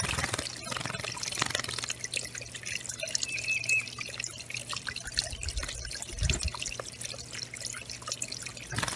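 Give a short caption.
Water trickling and dripping off stones into a shallow pebbled bird pond, with bouts of splashing as a yellow-rumped warbler bathes and flaps its wings in the water.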